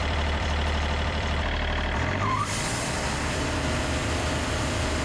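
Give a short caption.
Wood-Mizer band sawmill running steadily.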